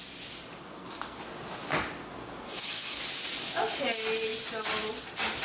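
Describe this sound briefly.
Aluminium foil crinkling and rustling in bursts as it is laid over a baking sheet.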